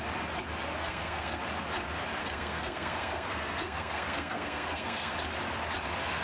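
Pro Stock pulling semi truck's diesel engine running steadily at idle once the pull has ended, a loud, deep, continuous drone.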